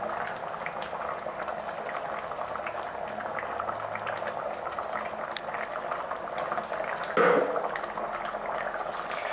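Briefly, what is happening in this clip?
Thick tamarind curry bubbling steadily at a simmer in a pan.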